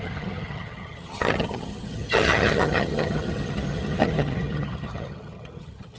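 Hot copper castings quenching in a steel pot of water: hissing and bubbling as the water boils against the metal, with two louder surges of sizzling about one and a half and two and a half seconds in, dying down toward the end.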